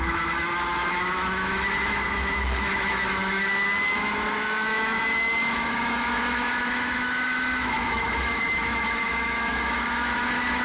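60cc two-stroke mini-kart engine at full throttle out of a corner, its pitch rising steadily for about five seconds as the revs climb from about 10,000 to 14,000 rpm, then holding high and nearly level at about 14,000 rpm down the straight.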